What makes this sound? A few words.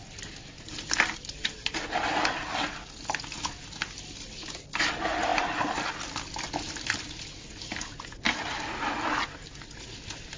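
water sloshing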